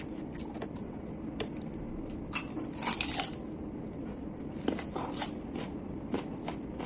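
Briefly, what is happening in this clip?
Close-up eating sounds: wet slurps and chewing of noodles with scattered small clicks.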